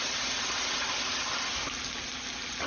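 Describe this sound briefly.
Chicken pieces frying in a skillet, a steady sizzle.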